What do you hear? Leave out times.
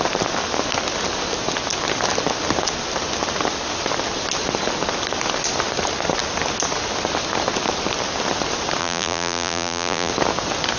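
Steady rain falling, an even hiss broken by frequent sharp hits of single drops.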